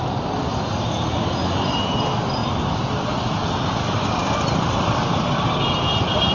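Busy street traffic dominated by small motorcycle-taxi engines running and passing close by, with minibus taxis among them, in a steady, dense mix.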